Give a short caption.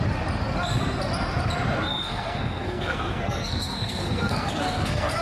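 Basketball game sound echoing in a large gym: crowd and player voices over a basketball being dribbled and sneakers squeaking on the hardwood court.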